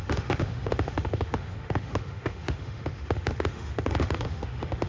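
Fireworks going off: a rapid, irregular string of sharp bangs and crackles over a continuous low rumble.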